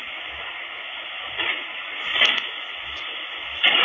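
Steady hiss from a DSP SDR receiver in upper-sideband mode being tuned across the 11-metre CB band, with a few brief louder bursts about one and a half, two and a half and four seconds in as the tuning passes signals.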